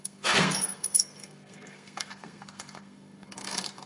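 A bunch of keys jangling and clicking against a door lock as a key is fitted into it, with a loud brief rush of noise about half a second in and another near the end.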